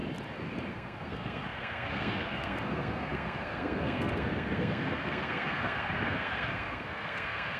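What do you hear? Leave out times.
Two John Deere 9620RX four-track tractors, each with a 15-litre Cummins QSX15 diesel, running under load as they pull chisel plows through the field.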